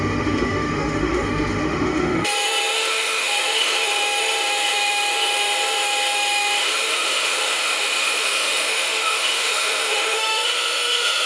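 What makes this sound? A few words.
hammer and drill press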